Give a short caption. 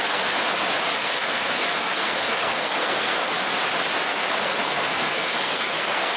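Steady rushing water, as from a waterfall, a loud even hiss without any rhythm.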